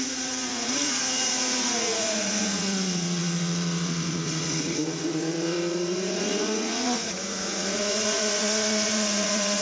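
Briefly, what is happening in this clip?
Harris Yamaha classic racing motorcycle engine heard onboard at high revs.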